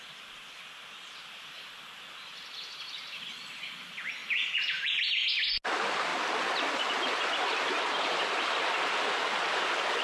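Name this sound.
river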